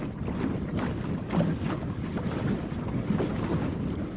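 Wind buffeting the microphone over water rushing and splashing irregularly along the hull of a plywood Goat Island Skiff under sail.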